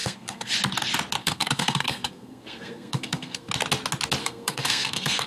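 Typing on a computer keyboard: rapid, irregular key clicks, with a short pause a little before the middle.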